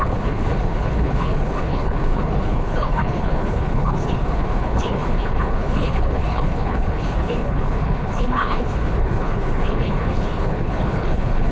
from Laoximen Station to South Xizang Road Station, Binaural recording, Zoom H6+ Soundman OKM II
Shanghai, China, 3 December